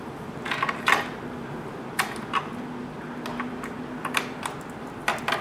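Irregular light clicks and taps on a Pfaff sewing machine's plastic body as a spool of thick topstitching thread is set on the spool pin and the thread is led through the upper thread guides.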